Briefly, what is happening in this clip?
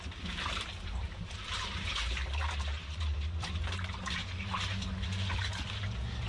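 Boat engine running steadily.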